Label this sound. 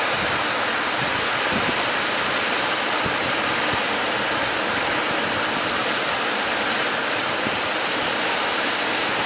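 surf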